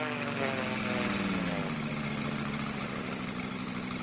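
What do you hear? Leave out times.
Engine of a large radio-controlled F4U Corsair model running on the ground, throttled back from high revs.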